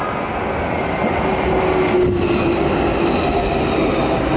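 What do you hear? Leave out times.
Keikyu electric train running on rails.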